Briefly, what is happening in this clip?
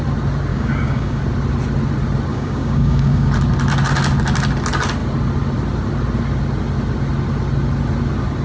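A plastic bag of cornstarch crinkling in a few short bursts as it is tipped up and handled, over a steady low hum.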